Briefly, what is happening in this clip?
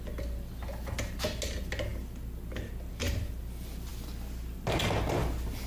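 Compound rest of a 1950 LeBlond Regal lathe being handled and worked at its top while held in a bench vise: scattered light metal clicks and knocks.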